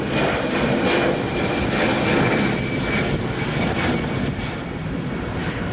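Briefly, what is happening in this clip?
Airbus A320-family airliner's twin jet engines at takeoff power during climb-out: a loud, steady rumble with a faint high whine slowly falling in pitch.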